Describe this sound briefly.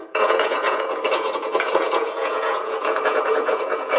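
Welder's chipping hammer chipping and scraping slag off the weld spots on steel C-channel: a continuous rapid metallic rasping and tapping, with the steel ringing under it.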